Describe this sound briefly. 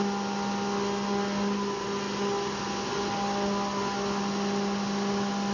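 CNC milling machine's end mill cutting a pocket under flood coolant: a steady pitched cutting tone over the hiss of the coolant spray. The tone falters briefly a few times as the tool changes direction sharply at the corners of its racetrack toolpath.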